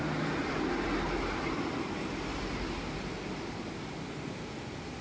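Steady background rumble and hiss with a faint low hum, easing slightly toward the end.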